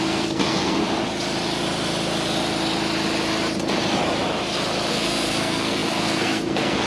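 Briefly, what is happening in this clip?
Hot-water carpet extraction wand drawn across carpet, its truck-mounted vacuum running with a steady roar and hum. The hiss drops away briefly a few times as the strokes change.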